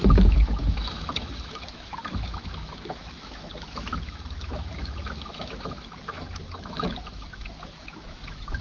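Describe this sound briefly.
Low rumble of wind gusting on the microphone, with scattered light knocks and rustles as the boat's bow rests against dry reeds.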